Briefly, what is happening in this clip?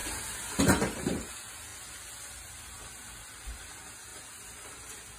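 Daylily pods frying in olive oil in a skillet, a steady sizzle.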